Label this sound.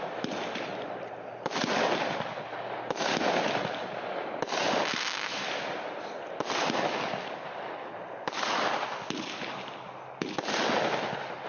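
firework cake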